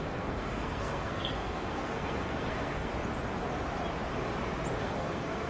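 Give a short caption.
Steady outdoor background noise with a few short, high bird chirps scattered through it.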